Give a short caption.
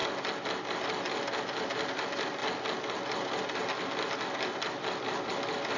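Mill-drill spindle driving a home-made right-angle milling attachment, running steadily with a fast, even clatter as a 60-degree cutter mills 10-24 threads into 3/16-inch drill rod turned by the 4th axis.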